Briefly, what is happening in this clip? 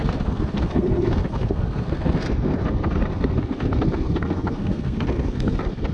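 Mountain bike descending a rocky dirt trail at speed: tyres rolling and crunching over dirt and stones, with the bike rattling and knocking continuously over the bumps. Wind rushes over the action camera's microphone.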